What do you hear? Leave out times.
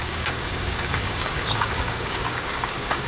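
Outdoor ambience.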